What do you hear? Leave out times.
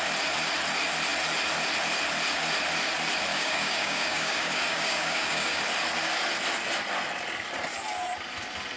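Mobile hydraulic concrete block-making machine running, its motors and hydraulic pump giving a steady loud mechanical hum with a fast rattle.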